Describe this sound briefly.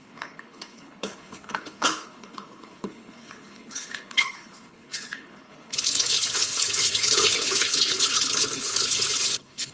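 Clicks and taps from a plastic mooncake mould being handled.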